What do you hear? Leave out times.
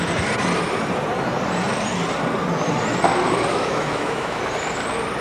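Electric 1/12-scale on-road RC race cars speeding past, their motors giving high-pitched whines that glide up and down as the cars accelerate and brake, over a steady rushing noise.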